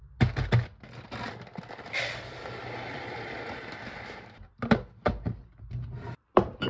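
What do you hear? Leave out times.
Dishes and kitchen utensils knocking and clattering as they are handled, in a run of separate knocks.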